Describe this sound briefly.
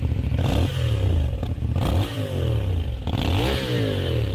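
CFMOTO 450SR's 450cc parallel-twin with a 270-degree crank, through its stock exhaust, revved from idle in about five throttle blips, each rising and falling in pitch, the last held longest.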